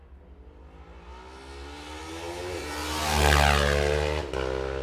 Jacksons Ln, Scarborough, UK - olivers mount road racing ... 2021 ...
bob smith spring cup ... twins group B ... dpa 4060s to MixPre3 ...